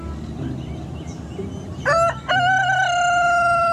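Rooster crowing: a short rising first note about two seconds in, then one long held note.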